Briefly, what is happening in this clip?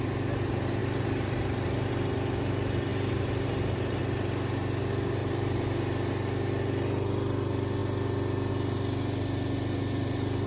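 Tractor engine running steadily.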